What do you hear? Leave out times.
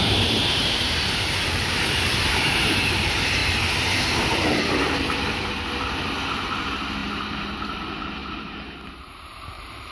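Electric trains passing a station platform one after another. First an electric multiple unit whines steadily as it moves past.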